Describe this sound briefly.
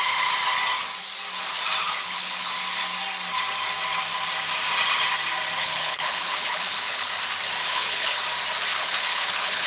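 A small battery-powered cutting tool running steadily under load as it cuts into steel stock.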